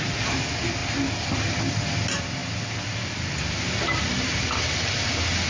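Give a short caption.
Freshly grated beetroot sizzling as it is sautéed in a stainless steel pan to cook off its raw smell, with a steel ladle scraping and clinking against the pan as it stirs.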